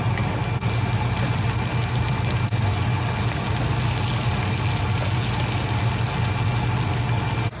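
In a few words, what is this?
motor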